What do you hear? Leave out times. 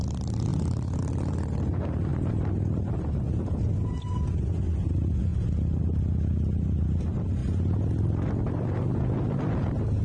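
Motorcycle engine running steadily at road speed, heard from the bike carrying the camera, with wind rushing over the microphone.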